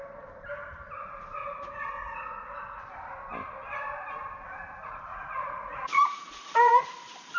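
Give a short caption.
A pack of deer-hunting hounds baying, many long voices overlapping at different pitches.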